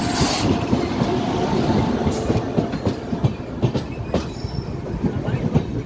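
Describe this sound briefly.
An Indian Railways WAP-7 electric locomotive and its coaches running in along the platform.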